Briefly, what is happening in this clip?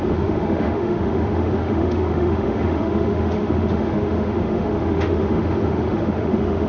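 Hoover Link X Care HLX C10DRGR condenser tumble dryer running steadily in the last minutes of a Rapid 45 drying cycle: a constant drum-and-fan hum with a few light clicks scattered through it.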